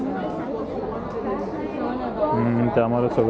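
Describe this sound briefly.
Market shoppers' chatter: many voices talking at once, with no single voice clear.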